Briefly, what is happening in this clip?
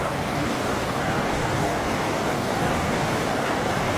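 Shallow coastal creek flowing over cobbles and gravel: a steady rushing ripple of water.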